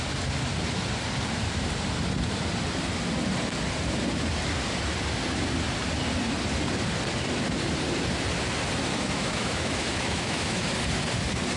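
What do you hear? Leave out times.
Steady rain falling on wet asphalt, an even hiss.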